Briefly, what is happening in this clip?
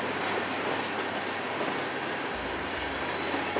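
Covered hopper cars of a grain train rolling past close by, wheels clicking over the rail joints.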